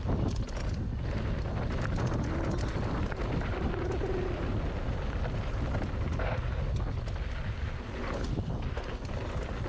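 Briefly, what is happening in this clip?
Wind buffeting the microphone as a mountain bike runs fast downhill on a dry dirt trail, with tyre noise on the dirt and frequent sharp knocks and rattles from the bike over bumps and rocks.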